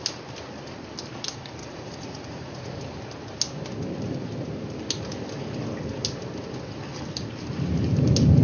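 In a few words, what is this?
rain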